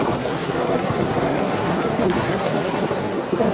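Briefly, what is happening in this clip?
Choppy, wind-driven waves breaking on a pebble beach, with gusty wind buffeting the microphone.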